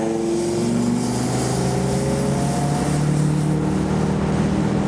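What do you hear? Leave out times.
Car engine heard from inside the cabin, pulling hard at speed.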